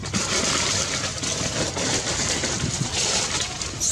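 Outdoor ambience: birds calling over a high hiss that swells and fades, with scattered clicks.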